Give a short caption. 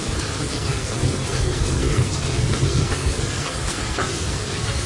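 Steady rain pattering on broad leaves, with sharp ticks of single drops now and then.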